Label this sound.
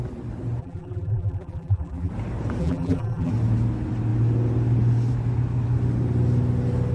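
mechanical hum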